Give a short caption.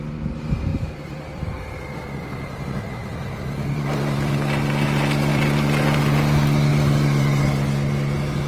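Triumph Street Triple 675R's three-cylinder engine holding a steady note as the motorcycle approaches, passes close by leaned into a corner, and fades away.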